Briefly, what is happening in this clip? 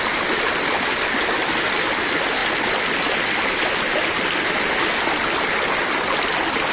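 Shallow forest stream rushing steadily over smooth rock slabs into a pool at a small waterfall.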